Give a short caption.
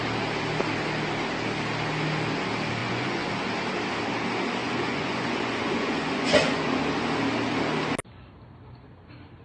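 Steady machine hiss with a faint low hum, unchanging throughout.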